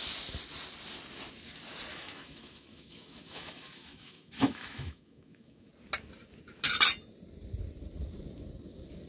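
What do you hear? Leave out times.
Metal cookware and utensils clinking and clanking: about six sharp knocks spread over the stretch, with a faint hiss between them.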